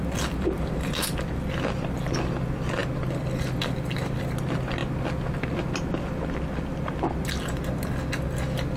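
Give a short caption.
Close-miked biting and chewing of a crispy breaded hot dog (Gourmet brand): crackly crunches of the fried coating.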